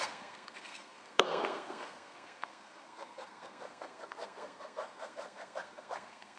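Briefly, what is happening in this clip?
A fine paintbrush with acrylic paint stroking back and forth across stretched canvas: many short strokes.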